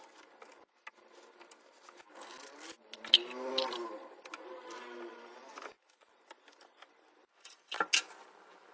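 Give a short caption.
Kitchen preparation sounds: scattered handling noises.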